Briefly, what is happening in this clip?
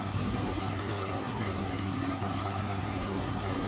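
Steady electric hum of a small aquarium filter pump running, with a low drone and a faint even hiss that do not change.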